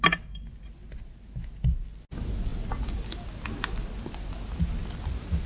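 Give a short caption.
A few light clicks of a metal fork against a ceramic dish as ladyfingers are pressed into the cream.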